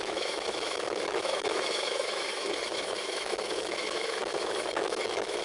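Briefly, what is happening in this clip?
Turbine helicopter hovering low: a steady, loud rush of rotor and engine noise with a constant high turbine whine.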